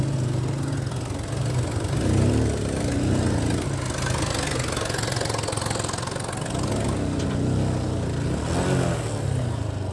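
Farm tractor's diesel engine running as the tractor and its trailer pass close by, swelling twice, with a motorcycle engine idling underneath.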